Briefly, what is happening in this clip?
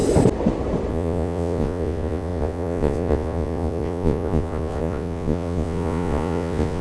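Passenger train heard from an open coach door.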